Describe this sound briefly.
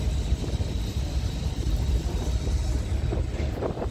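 Open-top Blackpool Boat tram running along the track: a steady low rumble from the moving tram.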